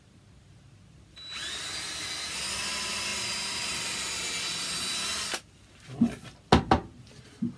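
Cordless drill spinning up with a rising whine about one and a half seconds in, then running steadily as it bores a pilot hole through a wooden board, stopping about four seconds later. A few sharp knocks follow near the end.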